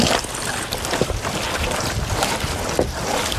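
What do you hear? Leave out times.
Conifer branches rustling and brushing as a person pushes through dense brush on foot, with a few sharp knocks and steps against rock and branches.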